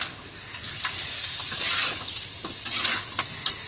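A spatula stirring chicken pieces and spice paste frying in a black karahi: a steady sizzle, with a scraping swish at each stroke, about once a second.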